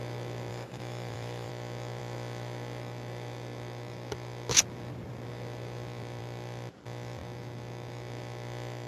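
Steady low electrical hum, with one sharp click about four and a half seconds in, just after a fainter tick.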